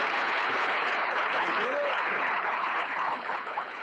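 Live studio audience applauding on an old radio broadcast recording, with a few voices mixed in. The applause holds steady, then begins to die away near the end.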